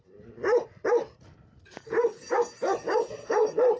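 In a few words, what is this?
dog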